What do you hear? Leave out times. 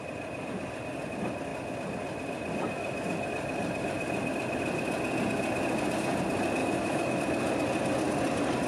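Class 20 diesel locomotive's English Electric eight-cylinder engine running as it draws slowly past with its passenger coaches, growing louder as it nears, with a steady high whistle over the engine noise.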